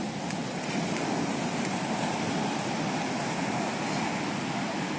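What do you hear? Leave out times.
Ocean surf breaking and washing in: a steady, unbroken rush of heavy waves.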